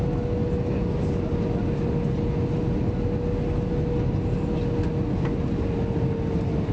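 Airbus A320 cabin noise in flight on descent: a loud, even rush of engine and airflow noise with a steady hum held at one pitch.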